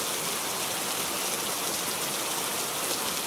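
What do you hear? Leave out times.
Steady rain falling: an even, unbroken hiss with faint scattered drop ticks.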